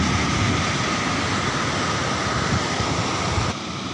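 Mountain stream rushing and splashing over rocks, a steady loud rush of water that drops to a quieter, more distant rush near the end.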